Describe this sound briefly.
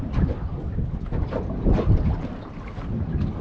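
Wind buffeting the microphone on a boat in choppy seas, with the wash of water around the hull and a few brief knocks.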